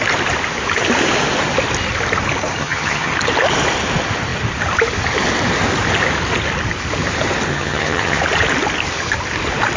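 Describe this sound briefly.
Shallow seawater sloshing and splashing around the legs of people wading waist-deep, with irregular small splashes over a steady wash of water noise.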